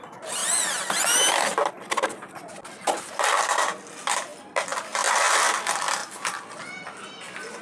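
Power drill driving a screw through a plastic jug, its motor whining up and down in two short runs. Then loose metal wood screws rattle and clink as they are tipped from a cardboard carton into the plastic container, in two pours.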